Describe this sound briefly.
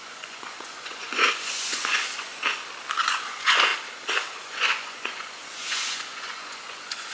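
A person biting into and chewing a freshly baked chocolate chip cookie topped with a pumpkin sugar cookie: faint, irregular crunches and mouth sounds.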